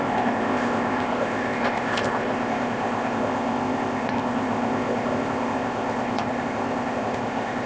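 A steady low hum with a faint hiss over it, broken by a few light clicks.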